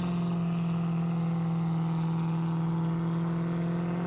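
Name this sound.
car engine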